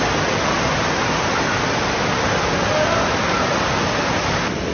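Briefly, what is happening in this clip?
Fast creek water rushing and splashing over rocks in a narrow cascade.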